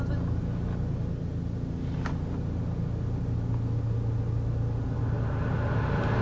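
Steady low hum of a parked 2012 Chevy Cruze, heard from inside the cabin, with a single click a little over one and a half seconds in. From about five and a half seconds in, the climate-control blower fan is switched up, and a rush of air builds steadily louder.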